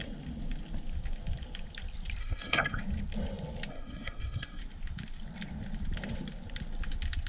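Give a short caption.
Underwater sound of shallow rocky sea heard by a camera just below the surface.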